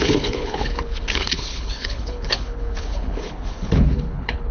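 Light handling noises on a tabletop: scattered small clicks and rustles, then a single solid knock about four seconds in as the time-switch box is handled.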